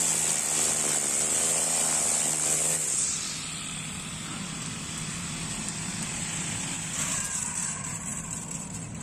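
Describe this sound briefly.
Honda backpack four-stroke brush cutter spinning a nylon trimmer line at high throttle, its engine pitch wavering as the line cuts grass.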